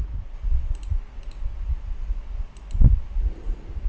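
A computer mouse clicking several times, in pairs about a second in and again near three seconds, over a steady low rumble with a couple of soft thumps.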